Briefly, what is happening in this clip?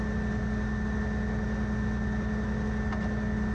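Fire engine's engine running steadily to drive its water pump while a hose line is flowing: a constant mechanical drone with a steady whine over it.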